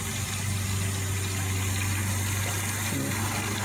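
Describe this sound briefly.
City-fed water running from the faucet into a stainless steel sink as an even hiss, with a steady low hum underneath.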